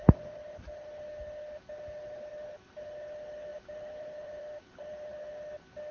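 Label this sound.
radio time signal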